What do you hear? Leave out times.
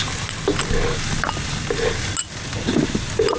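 Pork large intestines sizzling loudly in a hot wok, with a wooden spatula scraping and knocking against the pan as they are stir-fried.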